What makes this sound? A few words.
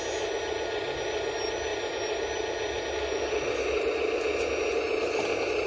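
hydraulic pump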